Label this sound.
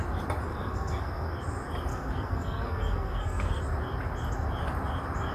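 insect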